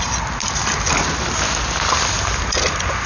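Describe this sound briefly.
Pine cones burning in a shichirin clay grill, crackling with about half a dozen sharp pops spaced irregularly.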